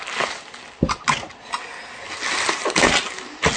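Plastic bubble wrap crinkling and rustling as hands pull it off a boxed model locomotive, with several sharp crackles in the middle and near the end.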